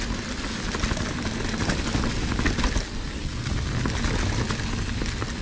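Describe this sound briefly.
Fezzari Cascade Peak mountain bike rolling along a leaf-covered dirt trail: steady tyre noise over leaves and dirt, with many small clicks and rattles from the bike.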